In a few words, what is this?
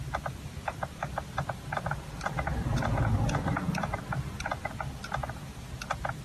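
steering wheel buttons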